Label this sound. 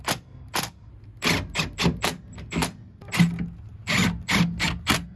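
impact driver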